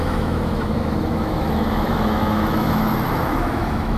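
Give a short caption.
Diesel tipper trucks running close alongside a motorcycle as it rides past them, engine noise mixed with wind and road noise.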